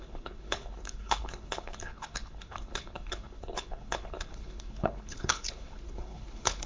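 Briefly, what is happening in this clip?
Close-up crunching and chewing of ice dusted with matcha powder: dense, crisp, irregular crackles as the ice is bitten and broken up in the mouth.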